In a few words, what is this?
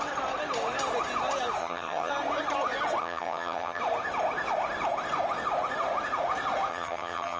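siren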